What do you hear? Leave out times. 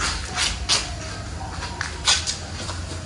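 Scattered soft knocks and taps of hands and bare feet on a steel roof truss as someone climbs across it, over a steady low hum.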